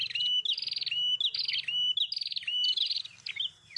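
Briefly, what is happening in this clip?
Bird-trapping lure call of the prenjak kepala merah, a small rufous-headed songbird, calling in an agitated way.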